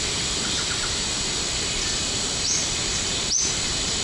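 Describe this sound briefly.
Steady high-pitched insect drone.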